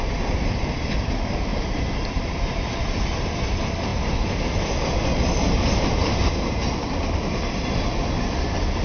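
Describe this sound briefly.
Freight train boxcars and covered hoppers rolling past: a steady low rumble of steel wheels on rail.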